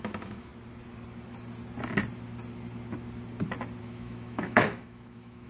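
Hard plastic engine-bay battery cover being handled and pulled free, giving a few plastic clicks and knocks, the loudest about four and a half seconds in, over a low steady hum. The sound cuts off suddenly near the end.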